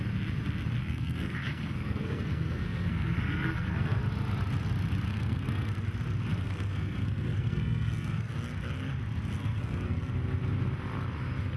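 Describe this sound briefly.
Engines of off-road mud vehicles running and revving as they plow through a mud pit, the pitch rising and falling.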